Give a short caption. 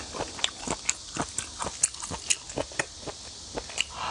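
Close-miked eating of octopus pieces: a steady run of short, sharp biting and chewing clicks.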